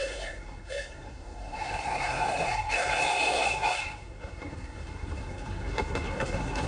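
Miniature steam locomotive whistle: a short blast at the start, then a longer steady blast of several tones together about one and a half seconds in. Near the end, the rumble and rail clicks of a steam train passing close alongside.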